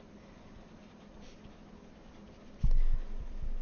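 Pen writing on paper in faint, scratchy short strokes. A low thump about three seconds in is louder than the writing.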